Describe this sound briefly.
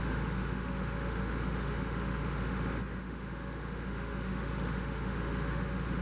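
Tractor engine idling steadily, a constant low running sound throughout.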